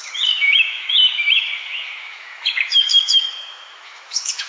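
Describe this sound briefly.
Songbirds singing: a run of quick chirps and trills, phrase after phrase, over a faint steady hiss.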